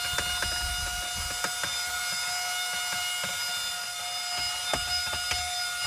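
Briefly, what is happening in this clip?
Autoommo mini cordless car vacuum running with a steady high whine and a hiss of air, and irregular ticks and scrapes while its brush attachment is worked over a ribbed rubber console mat.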